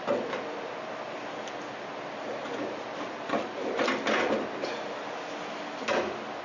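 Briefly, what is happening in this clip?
Sheet-metal cover of a vintage all-metal transistor amplifier being worked loose and slid off its chassis by hand.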